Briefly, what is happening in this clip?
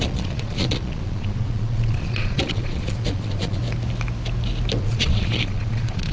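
Gloved fingers handling and turning a small metal differential micrometer head: light rubbing and scattered small clicks.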